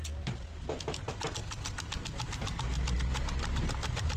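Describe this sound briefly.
Spiral spring whisk beating egg with chopped greens in a steel tumbler.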